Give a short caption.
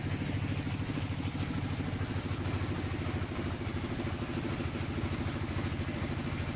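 Sawmill band saw running and cutting lengthwise through a log: a steady, loud machine drone with the blade's hiss through the wood.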